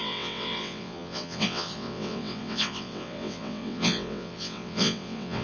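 Someone eating noodles: soft chewing with about five sharp clicks at irregular intervals of a metal fork against the plate and teeth, the loudest two in the last two seconds.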